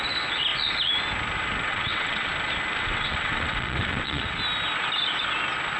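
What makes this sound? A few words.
bird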